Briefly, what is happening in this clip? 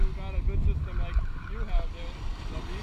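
Wind buffeting the microphone over small waves washing onto the shore.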